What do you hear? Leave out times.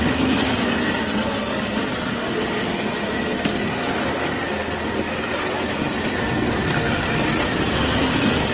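Battery-powered toy Thomas train running around plastic track.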